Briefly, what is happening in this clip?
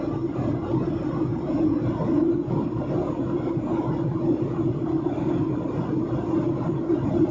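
Steady cabin noise of a Boeing 737-900ER in the climb, heard at a window seat: an even hum from its CFM56-7B turbofan engines mixed with the rush of airflow past the fuselage.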